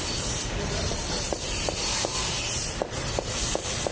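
A plastic-faced mallet taps a steel fork held on a wooden block, several light taps at about two a second, under a loud, steady hissing workshop noise.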